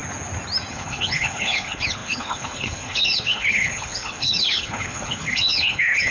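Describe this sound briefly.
Many small birds chirping, with short rapid calls overlapping throughout.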